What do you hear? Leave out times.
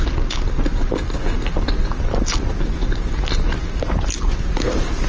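Close-miked eating of soft whipped-cream sponge cake: scattered wet mouth smacks and clicks as the cream is taken off the spoon and chewed.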